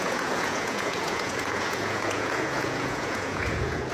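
Audience applauding: a dense patter of many hands clapping that eases off slightly near the end.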